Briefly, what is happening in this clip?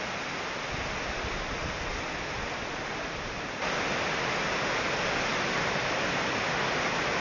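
Heavy rain downpour.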